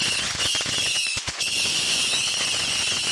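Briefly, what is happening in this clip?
Saturn missile batteries firing hundreds of small whistling rockets in rapid succession. The whistles merge into one continuous shrill whistle, peppered with pops.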